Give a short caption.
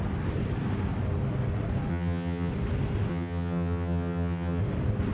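Suzuki motorcycle engine held at high, steady revs in sixth gear at near top speed, under heavy rushing wind noise on the microphone.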